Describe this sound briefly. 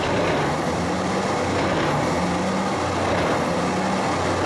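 Jenz HEM 561 Z wood chipper running loud and steady while a crane grapple feeds wood into it.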